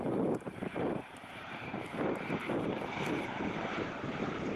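Jet engines of a Boeing 737 airliner on final approach with gear down: a loud, wavering low rumble that dips briefly about a second in.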